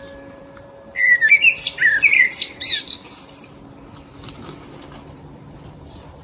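Common kestrel giving a rapid run of shrill calls lasting about two seconds, starting about half a second in.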